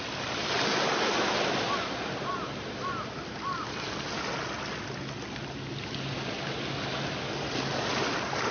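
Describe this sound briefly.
Small waves washing against the shore, with wind on the microphone.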